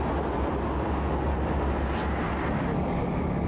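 Highway traffic with heavy vehicles: a loud, steady low engine rumble from trucks and buses on the road.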